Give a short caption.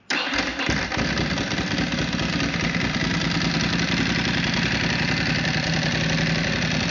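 Two clicks.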